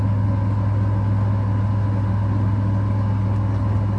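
Steady low electrical hum, unchanging, with fainter higher tones above it.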